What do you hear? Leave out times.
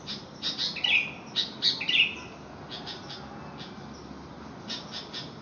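Sooty-headed bulbul singing.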